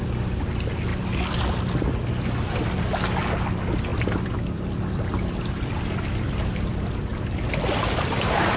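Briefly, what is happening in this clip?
Water lapping and splashing against a boat's hull, in a few louder washes, over a steady low motor hum.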